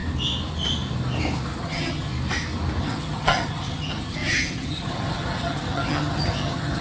Sound effects > Other mechanisms, engines, machines
Ambient sound. Mechanical sounds of the polanco elevator in Valparaiso, Chile.